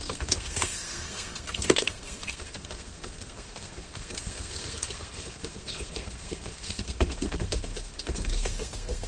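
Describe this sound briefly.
Roller spreading wet water-based contact adhesive across a bare countertop: a faint, sticky crackle of many small clicks, with a few soft low thumps.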